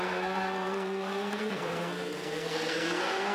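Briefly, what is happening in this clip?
Rally car engines at full throttle as cars pass, the note climbing and dropping again and again through gear changes and braking for corners.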